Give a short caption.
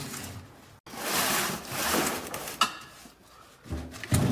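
An all-steel gas tank scraping and sliding across a concrete floor as it is dragged out from under the forklift, in several rough pushes.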